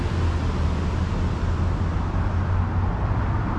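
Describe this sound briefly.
Downtown street traffic: a steady rumble of passing cars and buses.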